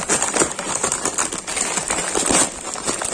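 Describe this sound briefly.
Packaging being handled, crinkling and rustling, with many small irregular clicks and taps.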